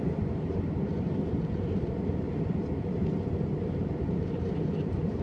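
Steady low cabin noise of a jet airliner in flight, the engines and rushing air heard from inside the passenger cabin.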